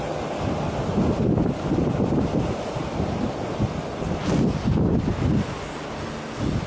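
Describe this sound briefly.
Wind buffeting the microphone in irregular low gusts over a steady rushing background.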